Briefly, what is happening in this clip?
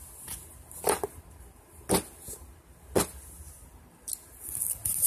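Handling noise from a phone camera being moved about.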